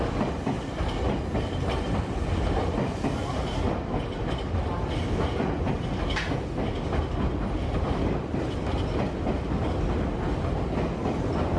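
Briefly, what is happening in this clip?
Nankai stainless-steel electric commuter train running past over points and rail joints, its wheels clacking steadily under a continuous rumble.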